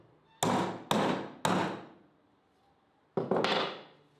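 Hammer blows on the metal fork clamp of a rotisserie spit. There are five sharp strikes, each ringing briefly: three about half a second apart, then after a pause two more in quick succession.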